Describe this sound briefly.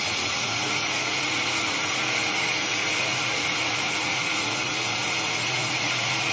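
Homemade band sawmill running and ripping coconut-wood timber: a steady hissing whine of the blade cutting.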